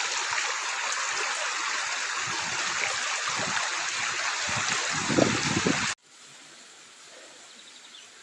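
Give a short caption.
Small creek running, a steady rushing of water, with a few low thumps on the microphone.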